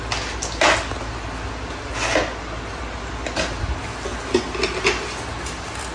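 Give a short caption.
Scattered small clicks, taps and knocks of a plate, crispy corn and a plastic bottle being handled on a plastic stool, over a low steady hum.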